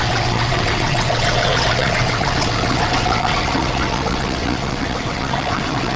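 Caterpillar diesel engine idling steadily, a low even hum.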